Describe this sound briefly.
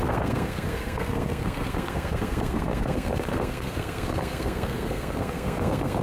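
Wind buffeting the microphone.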